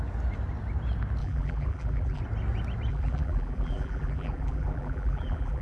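Greylag geese and goslings calling, with short high peeps scattered throughout, over a steady low rumble.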